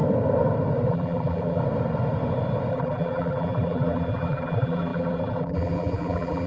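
Boeing 747 turbofan engines running steadily: a dense noise with a whine of many steady tones above it. It shifts slightly about five and a half seconds in.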